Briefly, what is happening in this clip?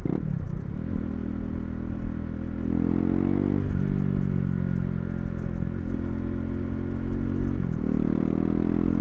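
KTM Duke 390's single-cylinder engine through an Akrapovic exhaust, revving up through the gears, the pitch climbing and dropping back at each upshift.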